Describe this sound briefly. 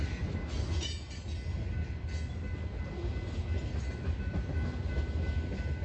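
Freight train's tank cars and covered hoppers rolling past: a steady rumble of steel wheels on rail, with a few sharp clacks and a thin steady high tone.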